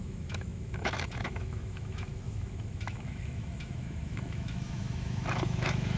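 Plastic packaging crinkling and small plastic clicks as the parts of a phone mount are pulled from their bag and handled, over a steady low hum of a motor vehicle's engine that grows louder near the end.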